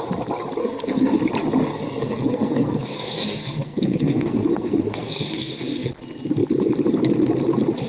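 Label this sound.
water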